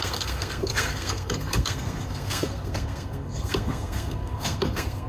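Scattered light clicks and knocks from parts of a countertop dishwasher being handled, about seven in all, the loudest a little over one and a half seconds in and a little over four and a half seconds in.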